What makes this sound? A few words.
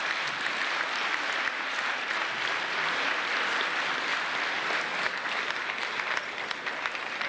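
applause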